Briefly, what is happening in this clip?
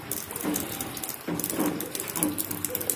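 Light rain pattering faintly, a dense irregular ticking of drops.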